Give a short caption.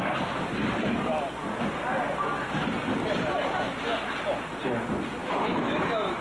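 Several people talking over one another, not clearly, over a steady background rumble and clatter of a busy bowling alley.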